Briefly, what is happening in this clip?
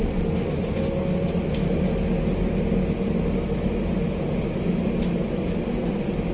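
Scania Citywide city bus heard from inside the passenger cabin while driving: steady engine and road noise whose pitch rises and falls gently, with scattered short clicks and rattles.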